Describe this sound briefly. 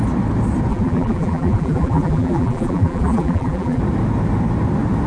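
Cabin noise of a Boeing 737 MAX 8 descending on approach with flaps extended: a steady, deep rumble of engines and airflow, with a faint constant hum above it.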